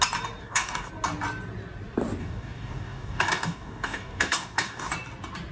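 Irregular metal clicks and clinks as a box spanner is fitted over the mounting nut of a STIHL brush cutter's metal blade and cup, some of them ringing briefly.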